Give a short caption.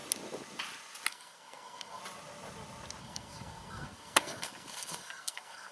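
Outdoor baseball catching drills.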